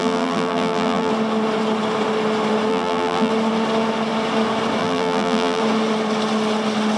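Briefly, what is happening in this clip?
Claas Jaguar 970 self-propelled forage harvester with an Orbis 750 header chopping standing maize and blowing it into a tractor-drawn trailer running alongside: a steady, even-pitched machine hum that grows steadily louder as the machines approach.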